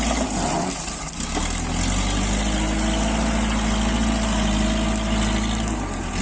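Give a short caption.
JCB backhoe loader's diesel engine working under load, its speed rising and falling as the front bucket pushes and scoops broken rock.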